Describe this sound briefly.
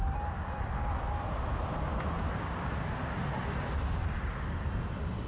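Boeing 777F freighter on final approach.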